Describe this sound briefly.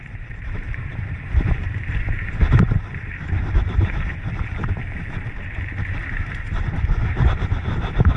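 Mountain bike riding fast down a dirt trail: wind rushing over the microphone, tyres rumbling over dirt, and the bike rattling with frequent knocks from bumps, over a steady high buzz.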